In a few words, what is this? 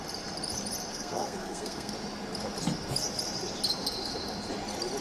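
shoe squeak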